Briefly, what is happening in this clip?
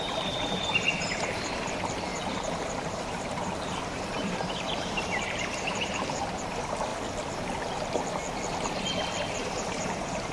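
River water flowing steadily.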